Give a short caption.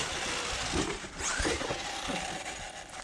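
Radio-controlled truck driving over loose dirt: its electric motor revving in bursts and its tyres scrabbling and churning through soil and clods, with short knocks as it bounces.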